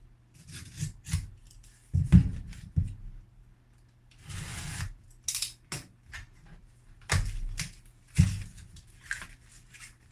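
A small cardboard box being opened with a blade: tape being cut and the cardboard flaps knocking and scraping. The knocks come at irregular intervals, loudest about two and a half, seven and a half and eight and a half seconds in, with a short scraping hiss about four and a half seconds in.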